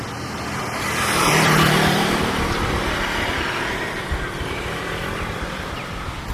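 A motor vehicle passing close by, growing louder to a peak about one and a half seconds in and then fading away.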